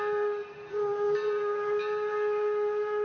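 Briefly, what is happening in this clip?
Steam locomotive whistle blowing one long, steady blast.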